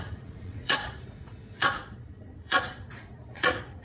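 Sledgehammer striking metal: five sharp blows evenly spaced about a second apart, each with a short ring.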